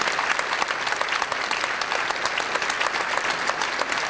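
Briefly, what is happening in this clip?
Large concert audience applauding steadily, many hands clapping at once with no break.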